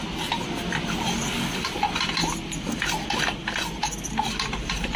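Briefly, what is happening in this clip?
Light, irregular metallic clicks and clinks as the flywheel of a Robin-type 411 two-stroke brushcutter engine is turned by hand, checking the new ignition coil's clearance from the flywheel magnet.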